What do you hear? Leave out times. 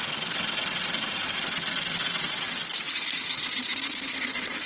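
Sandpaper rubbed by hand along an oak axe handle in fast back-and-forth strokes, a dry scratchy hiss.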